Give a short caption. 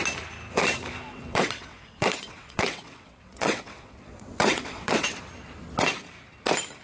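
Gunfire from a 9mm pistol-caliber carbine: about two dozen sharp shots, many in quick pairs.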